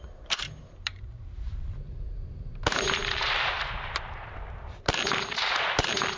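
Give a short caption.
A P90-style bullpup carbine firing.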